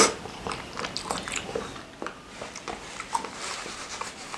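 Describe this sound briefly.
A person eating spicy noodle soup.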